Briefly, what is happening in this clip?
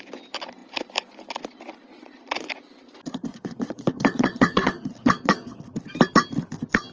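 After a faint start, a knife chops red onion on a wooden board: a run of sharp, irregular knocks.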